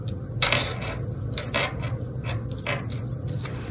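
Tarot cards being shuffled and handled, a few short, irregular papery flicks and taps.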